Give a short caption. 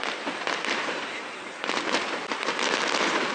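Aerial fireworks display: clusters of rapid crackling bangs.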